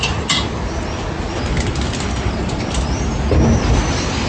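Metal doner kebab spit knocking against a vertical rotisserie grill as the loaded spit is mounted: a sharp click about half a second in and a heavier, deep clunk about three and a half seconds in, over a steady background noise.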